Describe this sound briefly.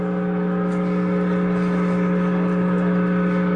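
Steady electric hum from the band's amplifiers left on between songs: a low, even buzz with several overtones.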